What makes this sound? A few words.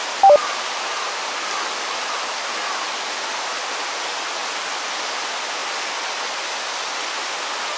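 river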